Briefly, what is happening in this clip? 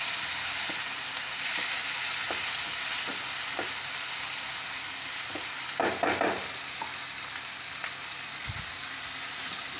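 Chopped tomatoes frying in hot oil with onions in a nonstick pan.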